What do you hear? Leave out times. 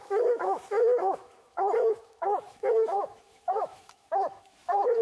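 Coonhounds barking at the base of a tree.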